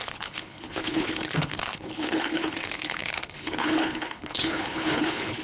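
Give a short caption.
Dry instant ramen noodles crunching and crackling as hands crumble and break them, in dense, irregular bursts of small snaps.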